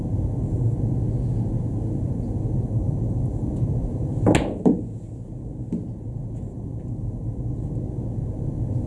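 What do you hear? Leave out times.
Billiard balls on a boccette table: a few light clicks as balls are set down on the cloth.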